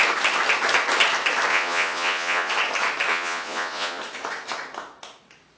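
Audience applauding to welcome a speaker, the clapping dying away about four and a half seconds in.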